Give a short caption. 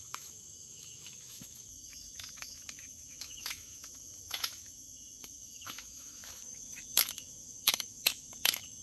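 Steady high-pitched chirring of insects.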